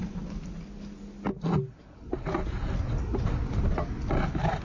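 Handling noise and a scattered series of short knocks on a wooden dining table, with spoons clinking in bowls, during a meal.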